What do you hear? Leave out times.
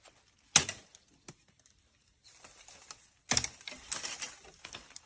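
A knife chopping the side branches off bamboo stems.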